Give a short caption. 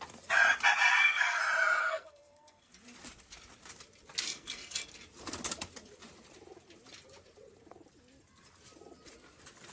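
Domestic pigeons cooing in a wire-mesh loft, with scattered clicks and knocks.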